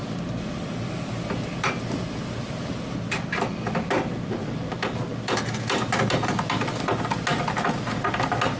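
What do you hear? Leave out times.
Clicks, taps and light metallic knocks of a flat-panel TV's perforated sheet-metal shield cage and its screws being handled and fitted with a screwdriver, coming in quick irregular runs.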